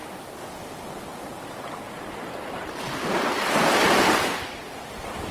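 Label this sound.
ocean waves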